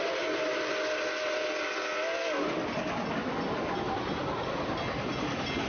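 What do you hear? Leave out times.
Nickel Plate 765, a 2-8-4 Berkshire steam locomotive, sounding its steam whistle in long blasts, a chord of several tones with short breaks between.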